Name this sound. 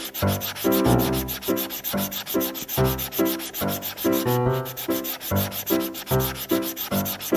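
stylus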